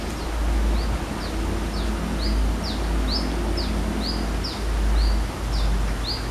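Brown-throated sunbird singing a run of about a dozen short, thin, high chirps, roughly two a second, alternately sliding down and up, over a low rumble.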